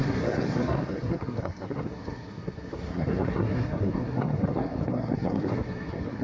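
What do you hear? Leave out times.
Class 73 electro-diesel locomotive and its test-train coaches passing close by, a steady rumble of wheels on rail with occasional faint clicks, and wind buffeting the microphone.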